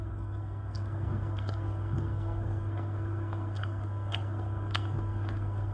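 A person chewing a mouthful of prawn sushi, with soft wet mouth clicks and two sharper clicks about four and four and a half seconds in, over a steady low hum.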